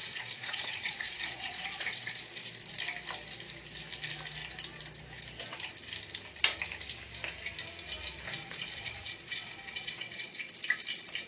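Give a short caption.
Fish frying in hot oil in a wok.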